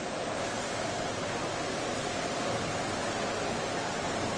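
Steady wash of splashing water from a swimmer's freestyle strokes, echoing around an indoor pool hall.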